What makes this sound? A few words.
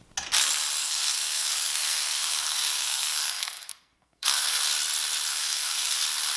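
ratchet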